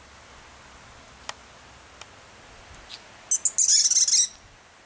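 A small bird chirping: one high-pitched, rapid twittering burst of about a second, a little past halfway. A few faint short ticks come before it.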